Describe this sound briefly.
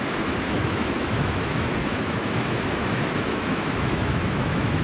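River in flood: a steady rush of fast, churning water.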